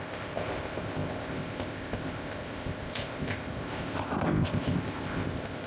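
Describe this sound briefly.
Dry-erase marker writing on a whiteboard: a run of short scratching strokes and light taps as letters are formed.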